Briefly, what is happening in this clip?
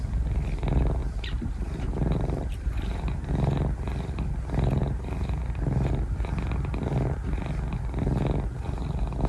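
Brown tabby cat purring close to the microphone, a steady low rumble that goes on without a break.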